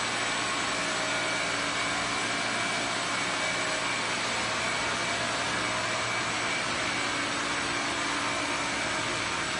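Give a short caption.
Touchless in-bay car wash machine running.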